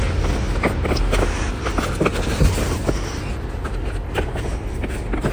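Scattered crunches and scrapes of packed snow being shovelled and pressed by hand, with one sharper thud about two and a half seconds in.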